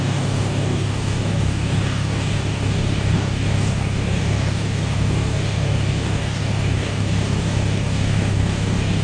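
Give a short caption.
A John Deere tractor's diesel engine runs at a steady drone while the tractor pulls a working rotavator through the soil.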